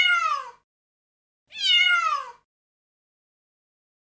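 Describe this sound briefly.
A domestic cat meowing.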